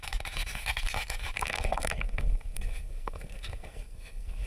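Close crackling and crunching handling noise from a waterproof action camera being moved about and lowered into the water, loudest in the first two seconds and thinner after.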